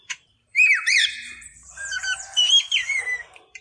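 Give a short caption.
Cockatiel calls: a steady run of short chirps and warbled whistles in quick phrases.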